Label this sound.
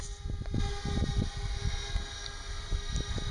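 model airplane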